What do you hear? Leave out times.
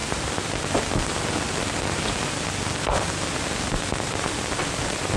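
Steady hiss and crackle of an old film soundtrack, broken by a few sharp knocks.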